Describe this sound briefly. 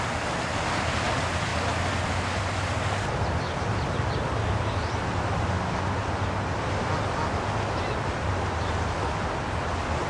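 Steady rushing noise of river water and wind across the microphone, even in level throughout.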